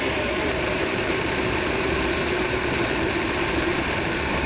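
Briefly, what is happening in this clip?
Naturally aspirated, manual-shift Mustang drag car launching and running hard down the strip.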